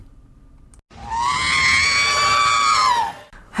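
A single long, high-pitched scream-like cry starting about a second in, held steady for over two seconds and dipping in pitch as it ends.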